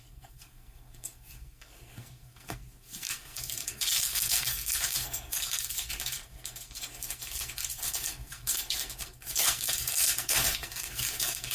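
Foil wrapper of a trading card pack being torn open and crinkled by hand, in two spells of crackling a few seconds apart, with the cards sliding out.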